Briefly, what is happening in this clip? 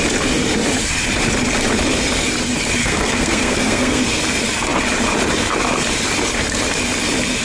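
Mountain bike riding on a forest trail: wind rushing over the microphone and tyres rolling over dirt and rock, with a steady buzz that cuts out briefly several times.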